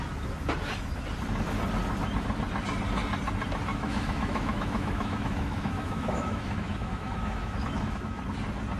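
A heavy engine running steadily, a continuous low rumble with a faint on-and-off whine above it.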